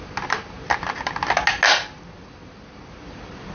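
Light clicks and taps of hard plastic as a cordless impact driver is handled over its plastic case: a dozen or so quick irregular clicks, ending in a short scuff about one and a half seconds in.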